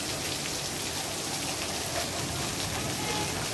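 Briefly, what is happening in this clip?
Heavy rain falling steadily on wet pavement and parked cars: a dense, even hiss with many small drop splashes, unbroken throughout.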